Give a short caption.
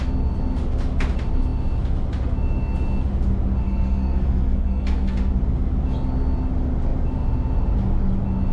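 An Alexander Dennis Enviro400 double-decker bus heard from on board as it drives, its diesel engine running steadily with a low rumble. Scattered sharp rattles and clicks come from the bus interior.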